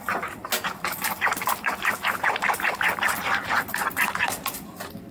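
Wooden spoon stirring a thick, creamy yogurt-and-mayonnaise sauce in a small wooden bowl: quick repeated strokes, about four or five a second, which die away about four and a half seconds in.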